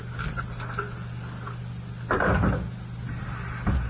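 Cardboard trading-card hobby boxes handled on a table. There are a few light taps, a louder cluster of knocks and scrapes a little past halfway, and a short thud near the end, over a steady low hum.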